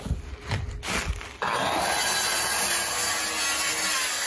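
A corded power saw cutting through a wooden board: it starts suddenly about a second in, runs steadily, and stops abruptly near the end. Light knocks and rustling of wood are heard before it.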